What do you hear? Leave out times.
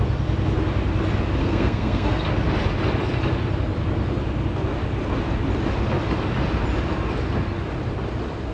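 HO scale model freight train rolling past, a steady rumble and clatter of wheels on the track.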